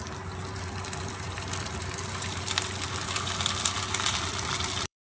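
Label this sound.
frying oil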